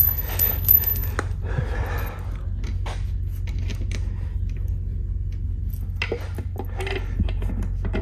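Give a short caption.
Loose steel valve cover bolts clinking and rattling as they are handled and threaded in by hand.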